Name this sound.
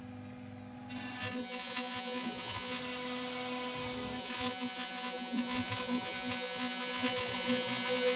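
CNC router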